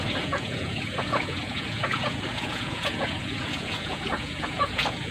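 Chickens clucking in the background, with a few faint knocks and water sounds from a wooden dugout canoe being paddled.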